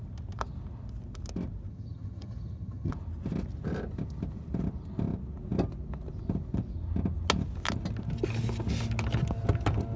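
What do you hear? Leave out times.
Small metallic clicks and rattles of a retaining clip being worked onto a transmission cooler line connector by hand.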